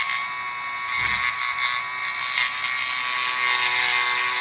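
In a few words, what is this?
rotary tool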